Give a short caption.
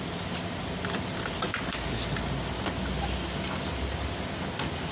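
Plastic radiator cover being handled and pressed into place: scattered sharp clicks and light knocks of plastic on plastic.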